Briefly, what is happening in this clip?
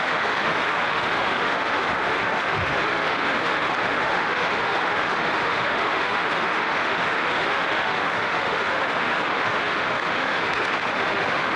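The last piano chord fades out.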